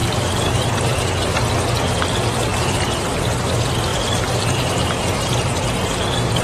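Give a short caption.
Steady rain, an even hiss of falling and running water.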